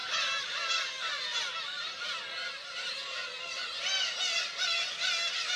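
A black-tailed gull colony calling: many overlapping, wavering gull calls in a continuous din.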